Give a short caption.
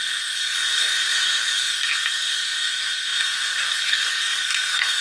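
Scattered small clicks and taps of hand tools and metal parts being handled while IGBT transistors are fitted to a welding inverter's heatsink.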